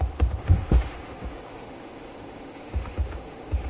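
Computer keyboard typing: two short runs of keystrokes, heard mostly as dull thumps and clicks, over a steady electrical hum.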